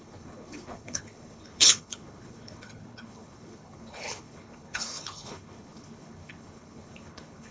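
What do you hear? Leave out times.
A person eating salmon head and shrimp in sour soup, close to the microphone: scattered chewing and small mouth and utensil clicks.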